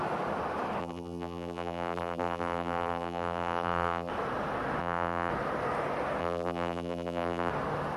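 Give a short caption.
Road traffic noise heard from a vehicle parked beside a highway.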